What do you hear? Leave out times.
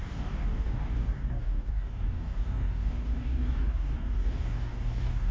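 Four-wheel-drive engine and drivetrain heard from inside the cab while crawling along a muddy bush track, a steady low rumble whose note rises and falls with the throttle.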